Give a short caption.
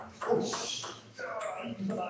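Table tennis rally: a ball repeatedly clicking off the bats and bouncing on the table in short sharp knocks, with people's voices talking in the hall over it.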